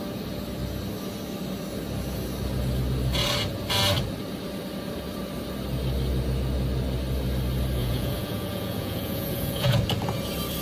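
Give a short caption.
A 500 W spindle on a CNC 3018 milling aluminum with a 3/16-inch two-flute flat end mill, cutting a shallow 2D contour: a steady machine hum with a constant tone under the cutting noise.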